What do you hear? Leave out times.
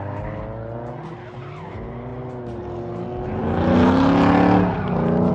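Drift car engine revving up and down over and over while the tires screech in long slides, loudest in several surges.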